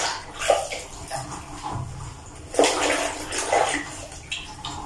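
Green Scotch-Brite scouring pad scrubbing the inside of a ceramic toilet bowl. The water in the bowl swishes in irregular strokes.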